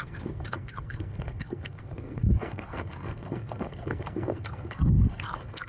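Soft freezer frost being bitten and chewed: a dense run of crisp crackling crunches, with two heavier, deeper bites about two and four and a half seconds in.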